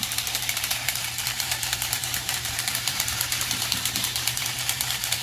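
Remote-controlled toy fighting robot running, its small motor and plastic gearing making a fast, even clicking rattle as its arms swing.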